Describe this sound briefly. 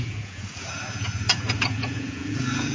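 Steady low hum of a running engine.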